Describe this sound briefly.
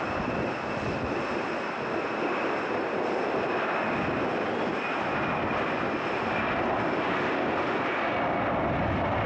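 Boeing 767-300ER's twin turbofan engines at takeoff power through the takeoff roll, rotation and climb-out.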